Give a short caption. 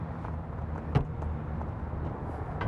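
Cordless drill with a half-inch twist bit boring a hole through a hard plastic tailgate trim panel: a steady grinding noise with scattered clicks as the bit cuts the plastic.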